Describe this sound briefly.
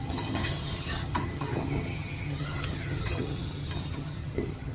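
Spatula stirring and tossing rice in a nonstick pan, scraping and tapping against the pan's sides and bottom.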